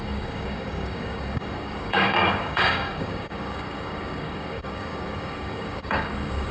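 Kitchenware clattering: three sharp clinks in quick succession about two seconds in, and one more near the end, over a steady background hiss.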